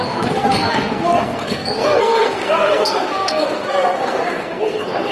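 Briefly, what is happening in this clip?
A basketball being dribbled on a gym floor under steady crowd chatter, with short high sneaker squeaks, all echoing in a large gym.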